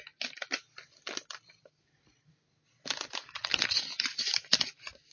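Plastic cat-treat pouch (GimCat Fishy Snacks) crinkling as it is handled: scattered crackles at first, then a dense burst of crinkling from about three seconds in that lasts about two seconds.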